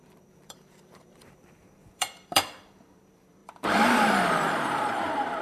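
Black+Decker food processor running for about two seconds as it pulses butter into the flour mixture for a pie crust. It starts suddenly about four seconds in and stops near the end. Two short clicks come before it.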